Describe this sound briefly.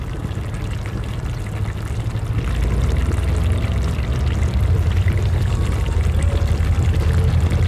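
A wooden spatula stirs thick gravy in a hammered metal pot over a wood fire.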